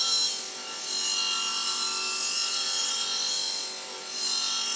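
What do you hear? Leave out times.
Polishing machine running with a steady whine while a metal missile casing is worked against it in repeated passes of abrasive rubbing.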